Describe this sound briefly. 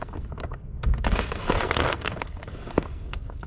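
Plastic sheeting and foil-jacketed flex duct crinkling and rustling in several bursts as someone crawls and moves over dirt, with scattered small knocks. A short low thump.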